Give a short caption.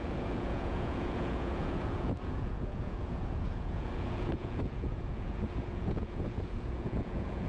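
Car running on a climbing mountain road: steady engine hum mixed with tyre and road noise.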